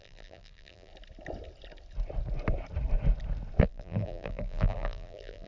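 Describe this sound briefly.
Underwater sound picked up by a camera in shallow sea water.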